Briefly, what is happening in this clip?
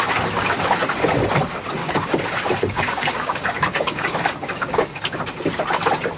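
Bow wash of a sailing dinghy under sail in high winds: water continuously splashing and slapping against the hull in quick, irregular sloshes.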